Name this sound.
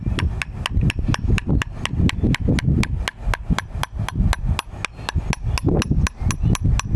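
wrench tapping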